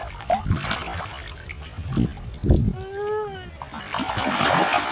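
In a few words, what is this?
fish splashing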